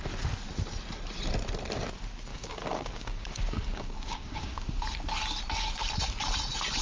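Metal spoon stirring instant coffee in a metal camp pot, with quick small clinks and scrapes against the pot. The clinks grow busier and louder in the last few seconds.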